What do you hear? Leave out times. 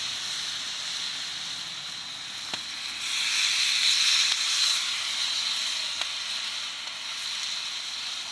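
Marinated beef sizzling in a hot steel frying pan over a wood fire.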